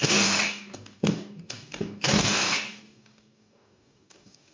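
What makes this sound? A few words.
impact wrench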